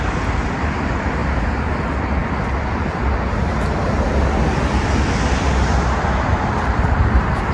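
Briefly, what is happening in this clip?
Steady rush of distant road traffic, swelling and fading a few times as vehicles pass.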